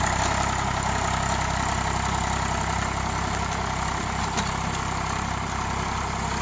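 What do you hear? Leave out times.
Farm tractor's diesel engine running steadily as it drags a rotary tiller through a flooded, muddy field.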